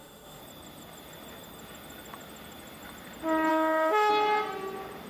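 Diesel locomotive horn sounding one blast about three seconds in, lasting about a second and a half and stepping from a lower note to a higher one partway through.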